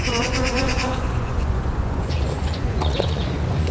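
A bee buzzing in flight: a wavering pitched hum during about the first second that then fades, leaving a faint steady background.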